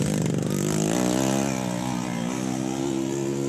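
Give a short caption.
Motocross dirt bikes revving hard and passing, their engine pitch rising and falling again and again as riders accelerate and shift, often several engines at once.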